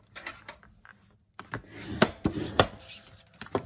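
A bone folder scraped firmly back and forth along the fold of a thick white cardstock card base, burnishing the crease. Soft paper rustling at first, then from about a second and a half in a run of loud rubbing strokes with sharp knocks roughly every half second.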